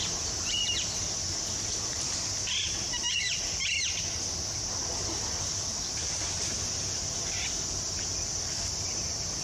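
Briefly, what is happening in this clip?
Forest ambience: a steady high-pitched insect drone throughout.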